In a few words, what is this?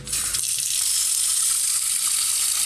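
faucet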